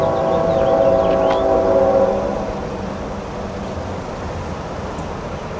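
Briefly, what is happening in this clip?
Norfolk Southern diesel freight locomotive approaching and sounding its horn, several notes at once, in the long, long, short, long grade-crossing pattern.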